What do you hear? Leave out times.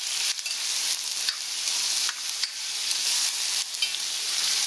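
Raw chicken pieces sizzling loudly in hot oil in a stainless steel pot.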